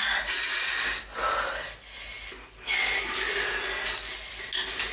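A person sniffing hard through a small inhaler held to the nose: a loud, sharp intake of breath about half a second in, a shorter second one right after, then quieter breathing.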